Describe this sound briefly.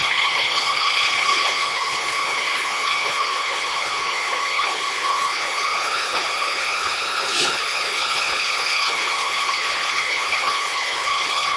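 LGB G-scale model locomotive running around its track, the motor and gearing giving a steady whine that wavers slightly in pitch as it goes.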